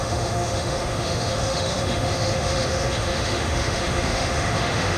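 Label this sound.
jet engine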